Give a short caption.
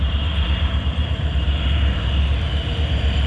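HO-scale model train, a North Coast Limited streamliner led by EMD F-7 diesels, running on the layout with a steady hum and rolling noise.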